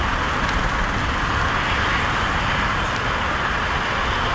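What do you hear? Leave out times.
Jet engines of a Boeing 777-200ER airliner rolling out on a wet runway after landing: a steady rumble and hiss.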